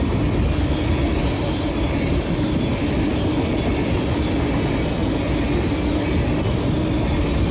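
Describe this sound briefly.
Freight train of tank cars rolling past: a loud, steady noise of steel wheels running on the rails.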